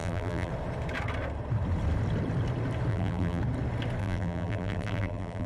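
A scuba regulator breathing underwater, heard from the camera housing. A hiss of inhalation comes near the start and again at the end, with low, loud bubbling of exhaled air between, and scattered crackles.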